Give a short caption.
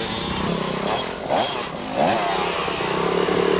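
Enduro motorcycle engines revving hard, their pitch rising and falling again and again as they labour up a very steep hill climb.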